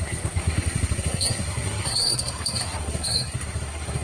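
Motorcycle engine running close by, an uneven low rumble, with several short high-pitched chirps over it.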